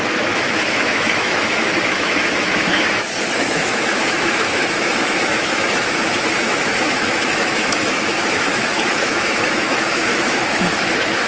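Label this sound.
stream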